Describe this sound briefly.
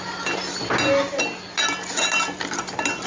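Stainless-steel kitchenware clinking: a spoon knocks and scrapes against a steel pot while steel plates and a lid are handled.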